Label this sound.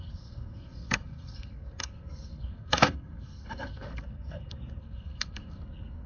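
pliers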